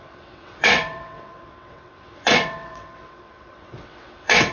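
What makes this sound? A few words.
hammer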